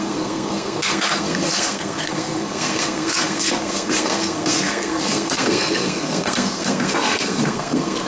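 American Shorthair cat rolling and wriggling on its back on a wooden floor: scattered soft rustles and clicks of fur and paws against the boards, with a few sharper ones about half a second in, around three seconds in, and about six and a half seconds in.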